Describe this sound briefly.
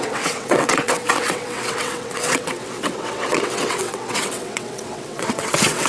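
Yellow padded mailer envelope being handled and pulled open: irregular crinkling and rustling of the paper and its bubble lining, with some tearing.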